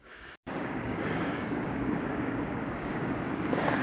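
A brief drop-out, then a steady outdoor rushing noise with no clear single event, like wind or distant background noise on the microphone.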